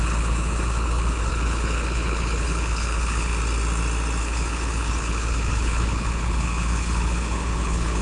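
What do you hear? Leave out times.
Massey Ferguson 385 tractor's four-cylinder diesel engine running steadily under load, pulling a cultivator through the soil.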